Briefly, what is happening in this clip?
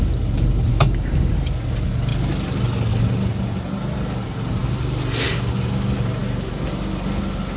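An engine idling steadily, with a few sharp clicks or knocks over it.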